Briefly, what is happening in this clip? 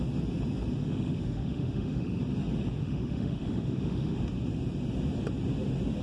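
Jet airliner cabin noise in flight: a steady, deep rush of engines and airflow heard from a window seat, unchanging throughout.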